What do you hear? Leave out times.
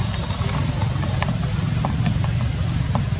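Outdoor forest ambience: a steady low rumble under a high steady hiss.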